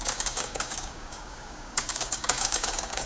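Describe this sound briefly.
Typing on a computer keyboard.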